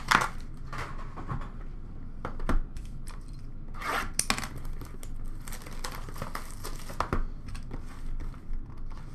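Packaging on a trading-card box tearing and crinkling as it is unwrapped and opened by hand, in irregular rasps with a few louder rips and small clicks of handling.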